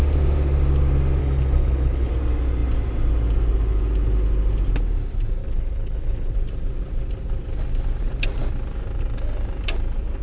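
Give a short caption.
The 2.0-litre turbodiesel of a 1993 Iveco Turbo Daily, heard from inside the cab, pulling under an 800 kg load.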